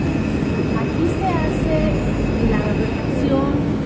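Steady industrial din inside a large workshop, a dense rumbling noise with a faint high hum, with indistinct voices of people talking over it.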